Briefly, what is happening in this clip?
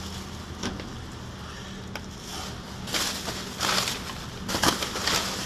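Black plastic trash bags rustling and crinkling as hands pull them open and dig through them, in irregular bursts.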